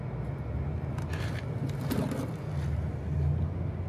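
A steady low rumble, like an engine running, with a couple of brief clattering noises about a second and two seconds in.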